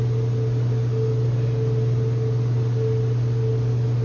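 A steady low hum with a faint higher tone that comes and goes above it: constant background hum on the recording.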